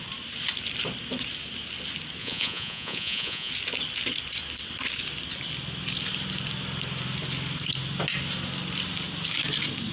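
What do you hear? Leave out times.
Metal spoon stirring soaked Maggi noodles with masala and chopped onions in a steel bowl: irregular clinks and scrapes of the spoon against the bowl over a soft, wet stirring noise.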